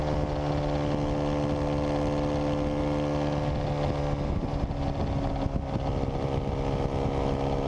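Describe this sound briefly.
Sport motorcycle engine running at a steady cruising pace.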